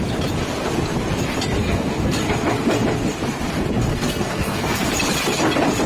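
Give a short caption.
Passenger train running along the line, heard from aboard a carriage: a steady rumble of wheels on the rails, with the repeated clickety-clack of the wheels over rail joints.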